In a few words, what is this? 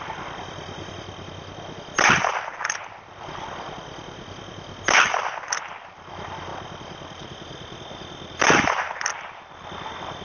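revolver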